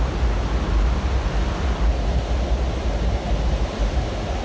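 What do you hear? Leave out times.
Steady rushing of a cruise ship's churning wake behind the stern, with wind buffeting the microphone in a constant low rumble.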